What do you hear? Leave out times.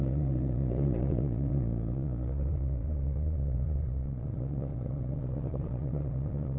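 Honda XL750 Transalp's 755 cc parallel-twin engine running under way. Its pitch rises and falls several times as the throttle and gears change.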